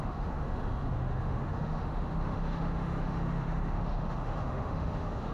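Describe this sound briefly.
Steady low background rumble throughout.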